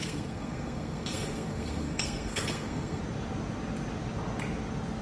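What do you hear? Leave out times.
Metal spoon clinking and scraping against a small ceramic bowl and dishes on a table: a handful of separate sharp clinks.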